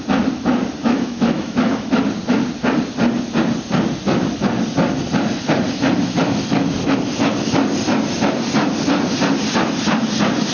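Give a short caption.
LMS Princess Royal class four-cylinder 4-6-2 steam locomotive 6201 'Princess Elizabeth' pulling a train, its exhaust beats quickening over hissing steam until they blur together as it passes.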